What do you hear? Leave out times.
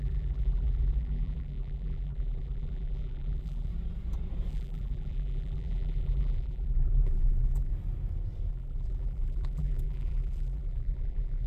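Garbage truck and car engines running slowly in street traffic, a steady low rumble.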